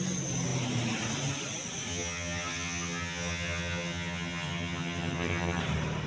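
CASA C-295 twin-turboprop transport (Pratt & Whitney PW127G engines) passing low overhead on landing approach and flying away: a loud high turbine whine slowly falling in pitch over the low drone of the propellers, easing off slightly near the end.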